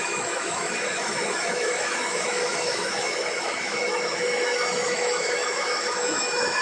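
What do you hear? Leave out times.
10 HP electric rotary screw air compressor running steadily.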